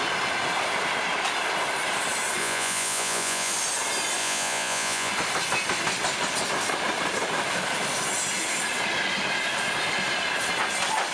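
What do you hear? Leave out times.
Freight train's gondola wagons rolling past at speed: a steady, loud rumble and rattle of steel wheels on the rails, with a high metallic squeal coming and going.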